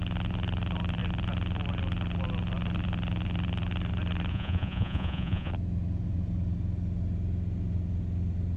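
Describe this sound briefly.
Motorglider's engine droning steadily in the cockpit.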